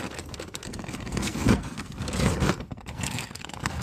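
A brown paper grocery bag and the packages inside it rustling and crinkling as a hand rummages through them, in quick irregular crackles.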